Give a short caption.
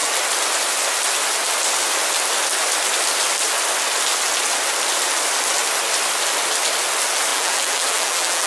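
Heavy rain falling steadily: a dense, even hiss of drops with no let-up.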